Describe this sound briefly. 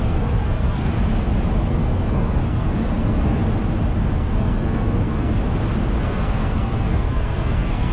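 A car driving on a wet road in the rain: steady tyre and road noise with a low rumble.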